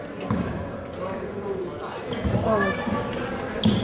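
Basketball bouncing on a hardwood gym floor, a few separate thuds, amid the voices of players and spectators in the gym.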